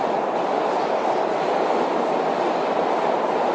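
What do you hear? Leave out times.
Steady rumble of a SEPTA subway car running along the track, heard from inside the car.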